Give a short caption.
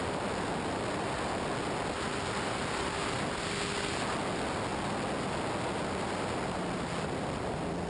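Lotus 61 Formula Ford race car's engine running at racing speed under heavy wind rush.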